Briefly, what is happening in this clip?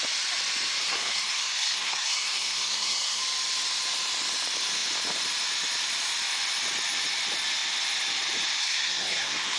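Zipline trolley running fast down a steel cable: a loud, steady rushing whir with wind on the microphone, and a thin whine that falls slowly in pitch as the ride slows.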